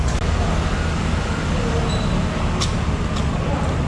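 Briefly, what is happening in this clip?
Steady low rumble of vehicle traffic.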